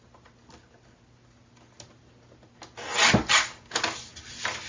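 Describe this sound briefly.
Sheets of paper sliding and rubbing against one another as they are handled, in several irregular bursts of rustling.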